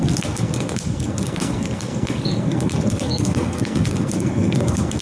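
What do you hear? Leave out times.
Wood campfire burning, crackling with many sharp pops over a steady low rushing of the flames.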